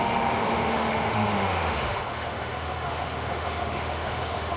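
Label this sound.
bus engine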